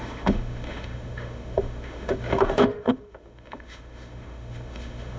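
Scattered knocks and clicks, the loudest a quick cluster about two and a half seconds in, over a low steady hum that drops out just after it.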